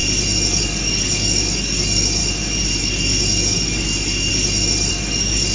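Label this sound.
aircraft toilet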